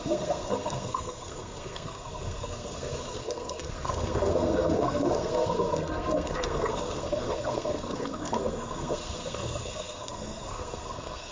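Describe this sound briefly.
Underwater sound of scuba divers exhaling through their regulators.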